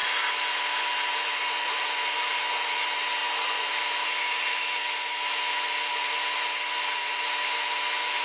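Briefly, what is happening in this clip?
Sandblasting gun firing compressed air and abrasive media inside a blast cabinet: a steady, unbroken hiss with a steady whine underneath, as rust and paint are stripped from small steel toy-truck parts.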